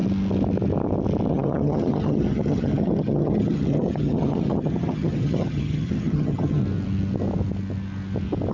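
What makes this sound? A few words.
engine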